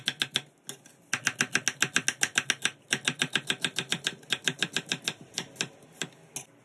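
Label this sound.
food preparation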